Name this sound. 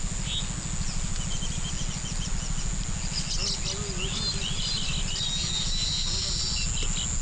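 bird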